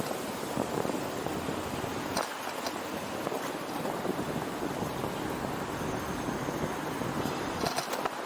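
Steady rush of wind and road noise from a bicycle riding in city traffic, with a few sharp clicks about two seconds in and again near the end.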